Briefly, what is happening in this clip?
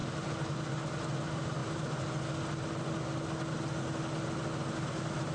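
Claas Tucano 420 combine harvester running steadily while cutting and threshing wheat, a constant low engine and machinery drone.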